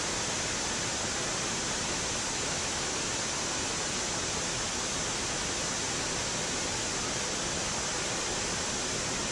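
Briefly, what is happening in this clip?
Steady, loud cockpit noise of an F4U Corsair in flight: its Pratt & Whitney R-2800 radial engine and the rushing slipstream blend into one even hiss, with no separate engine beat heard.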